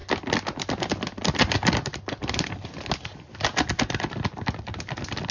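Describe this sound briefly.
Plastic pancake-mix packet crinkling and rustling in dense crackles as it is tipped and shaken, dry mix pouring into a stainless steel bowl.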